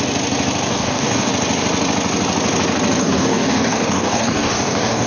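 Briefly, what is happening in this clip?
An odong-odong's small engine running steadily at an even beat, driving a generator that powers the lights.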